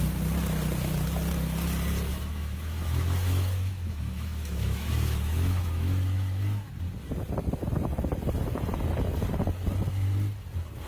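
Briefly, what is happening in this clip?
A small vehicle engine running under way, its low hum shifting in pitch.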